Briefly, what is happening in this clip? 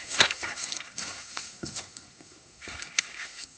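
Close handling noise: rustling, crinkling and sharp clicks as papers and things on the table are moved right by the microphone. It comes in two bouts.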